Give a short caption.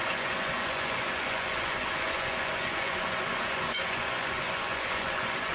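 Onion-and-carrot tempura fritters shallow-frying in oil in a frying pan: a steady sizzling hiss.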